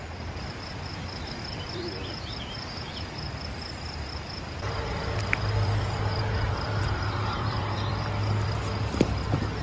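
Insects trilling steadily in a fast, even pulse, high in pitch. Two short sharp knocks, about five and a half seconds in and again near the end.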